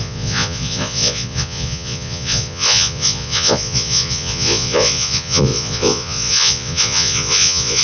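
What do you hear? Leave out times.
Open wood fire crackling and popping irregularly over a steady hiss.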